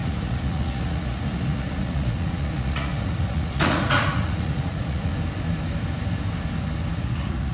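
Steady low rumble of kitchen equipment running, with a faint click about two and a half seconds in and a sharp clatter of metal cookware about three and a half seconds in.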